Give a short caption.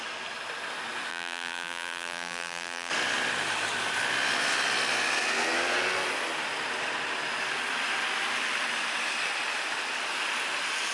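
Cars passing one after another on a wet street after rain, their tyres swishing on the wet road.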